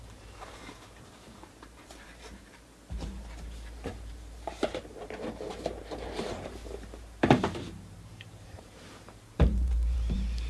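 Cardboard trading-card box and card being handled: rustling and small clicks, with one louder knock a bit past halfway.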